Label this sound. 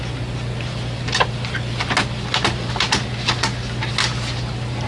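clicks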